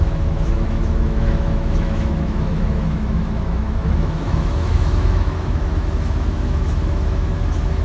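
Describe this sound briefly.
Scania N230UD double-decker bus, its five-cylinder diesel engine and drivetrain running as the bus drives. A steady low rumble.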